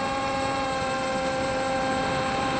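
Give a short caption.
RC plane's motor and propeller, heard from the onboard camera, with a steady whine and rushing wind.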